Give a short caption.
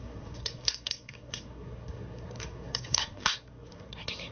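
A series of light clicks and knocks, irregularly spaced, from objects being handled.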